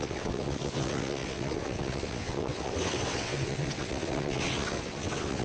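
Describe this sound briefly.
Wind buffeting the microphone on a moving boat, over water rushing and splashing and a low steady hum.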